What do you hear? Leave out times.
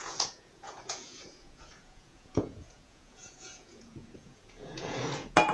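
Soft swishes of hands working a sandy flour-and-fat mixture in a glazed clay dish, and a single knock.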